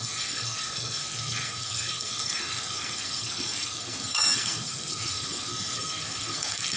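A metal spoon clinks sharply against a ceramic bowl about halfway through, ringing briefly, and a lighter clink follows about two seconds later, over a steady background hiss.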